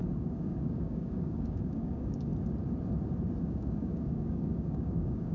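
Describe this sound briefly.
Airliner cabin noise in flight: a steady, even low rumble of the jet engines and the air rushing past the fuselage.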